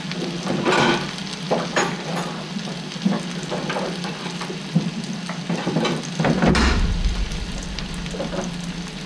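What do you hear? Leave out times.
Date paste frying in oil and ghee in a pan: a steady sizzle.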